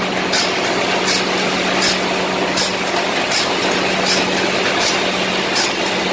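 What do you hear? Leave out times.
Automatic bandsaw-blade sharpening machine running.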